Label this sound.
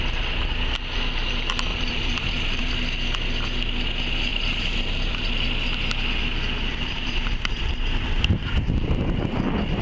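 tractor engine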